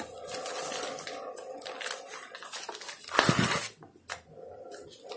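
Plastic packaging of a cross-stitch kit crinkling and rustling as the fabric and thread are pulled out and handled, with one louder rustle about three and a half seconds in.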